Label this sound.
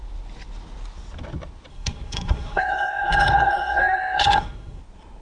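engine starter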